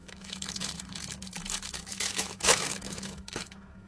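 Foil trading-card pack wrapper crinkling and tearing as it is opened by hand: a run of crackles, the loudest about two-thirds of the way through.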